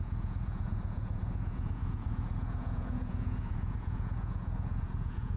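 Yamaha V-Star 1300's V-twin engine idling with a steady low note, the engine note rising slightly near the end.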